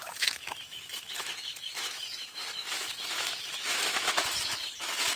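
Light, irregular splashing and rustling in shallow water among pond-edge reeds, with soft crackles coming every fraction of a second.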